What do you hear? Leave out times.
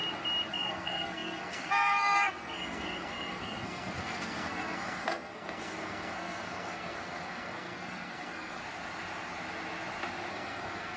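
Diesel engines of a Volvo wheeled excavator and tipper trucks running steadily.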